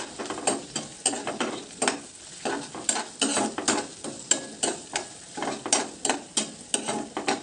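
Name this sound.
frying onions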